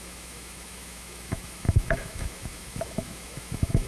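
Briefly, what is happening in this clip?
Handling noise from a handheld microphone.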